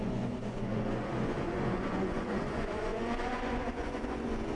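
Yamaha R25 parallel-twin motorcycle engine running under way, with wind rushing over the microphone. The revs dip slightly and then climb again about three seconds in.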